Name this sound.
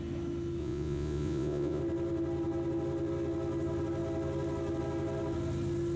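train horn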